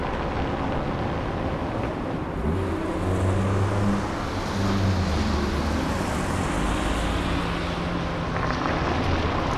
Berlin: Vermessungspunkt Maybachufer / Bürknerstraße - Klangvermessung Kreuzkölln ::: 24.12.2011 ::: 15:04